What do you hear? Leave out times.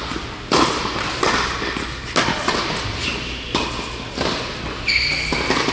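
Tennis rally.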